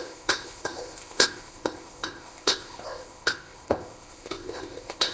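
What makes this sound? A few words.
frying garlic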